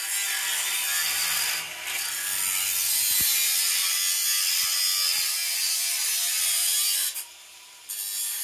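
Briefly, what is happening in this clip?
Angle grinder with a cut-off wheel cutting through metal on a riding mower's engine, a steady high-pitched grinding hiss.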